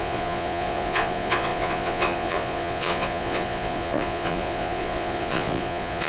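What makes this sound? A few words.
spoon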